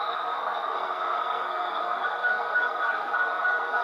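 Soundtraxx Tsunami sound decoder in an HO-scale Athearn Genesis SD70ACe model playing a diesel locomotive's steady engine sound through its small onboard speaker as the model rolls along the track.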